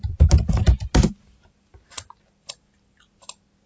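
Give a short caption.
Computer keyboard typing and mouse clicks: single scattered clicks.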